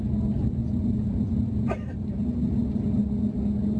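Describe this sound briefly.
Steady low rumble inside the cabin of an Airbus A350-900 taxiing, its Rolls-Royce Trent XWB engines at low taxi power.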